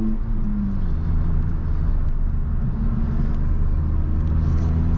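Honda Civic FN2 Type R's 2.0-litre four-cylinder engine and road noise heard from inside the cabin while driving. The engine note rises and drops away about half a second in, then a steady low rumble carries on, and the engine note returns near the end.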